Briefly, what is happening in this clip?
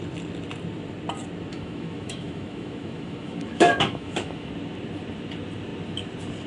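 A steel spoon stirring and clinking in a stainless steel bowl as milk powder is mixed into milk.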